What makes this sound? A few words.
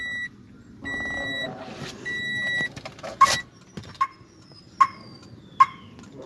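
car warning buzzer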